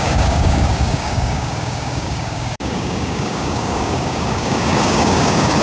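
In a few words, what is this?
ocean waves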